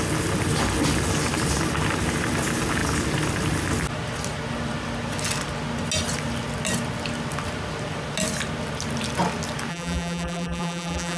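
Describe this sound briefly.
A steel pot of chicken feet boiling hard, a steady bubbling.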